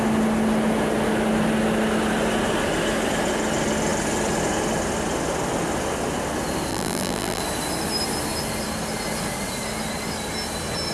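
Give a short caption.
A diesel railcar running slowly through a station, with a steady rumble of engine and wheels.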